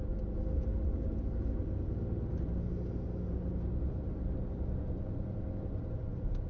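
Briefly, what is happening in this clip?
MAN Lion's Coach running under way, its diesel engine and drivetrain giving a steady low rumble that grows gradually louder.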